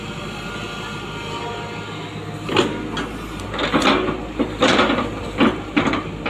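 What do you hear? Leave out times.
Tata Hitachi hydraulic excavator's diesel engine running steadily.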